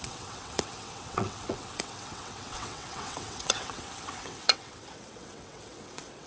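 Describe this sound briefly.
Diced vegetables and meat sizzling in a frying pan over a wood fire, with sharp clicks and taps as a spoon stirs them.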